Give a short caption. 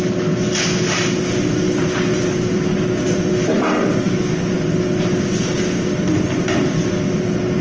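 Steady low hum in a hard-surfaced exam room.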